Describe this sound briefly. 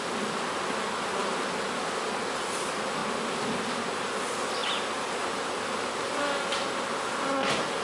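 Honeybees buzzing around the hives in a steady hum, with a few sharp knocks.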